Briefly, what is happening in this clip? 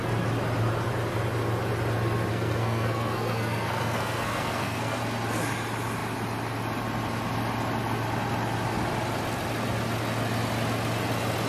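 John Deere 8320R tractor's 9.0 L six-cylinder diesel engine running steadily with a constant low hum.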